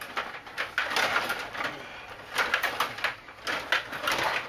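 Stiga table hockey game in play: metal control rods being pushed, pulled and spun in the plastic board, with plastic players clacking against the puck and the boards. The result is irregular rapid clicks and clacks with short rattling scrapes.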